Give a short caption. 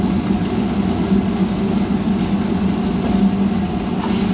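Wok range in a commercial kitchen: a steady hum and rush from the gas burners, with frequent clanks and scrapes of metal ladles against woks and food sizzling in the woks.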